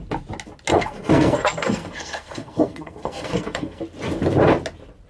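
Knocking and scraping of a fiberglass panel being worked free and pulled out, catching against the roof. There is a cluster of loud knocks and scrapes about half a second in and another near the end.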